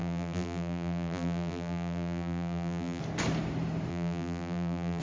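Steady low mechanical hum of kitchen equipment, with a few light clicks and knocks from hands working at the cutting board; the sharpest knock comes about three seconds in.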